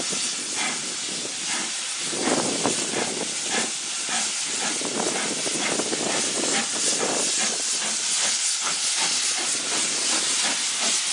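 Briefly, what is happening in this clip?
LSWR O2 Class 0-4-4T steam tank locomotive 'Calbourne'.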